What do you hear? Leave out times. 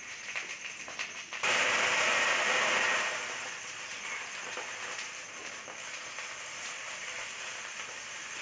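Seekh kababs on metal skewers sizzling and crackling on a hot grill pan.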